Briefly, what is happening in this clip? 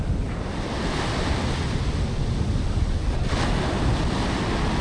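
Surf breaking and washing up the beach.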